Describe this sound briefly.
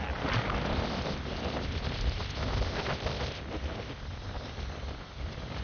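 Wind buffeting the microphone on a moving boat out on open water.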